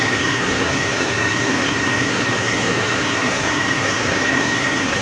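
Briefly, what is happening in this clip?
SDMO generator set running steadily at its rated 1500 rpm with no load on it, a loud even engine drone with a thin steady high whine over it.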